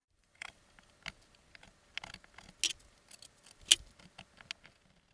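Scattered light clicks and taps of hand work at a fabric-wrapped wall panel, the sharpest about three and a half seconds in, cutting off to silence near the end.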